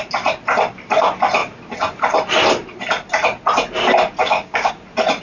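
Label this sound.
dog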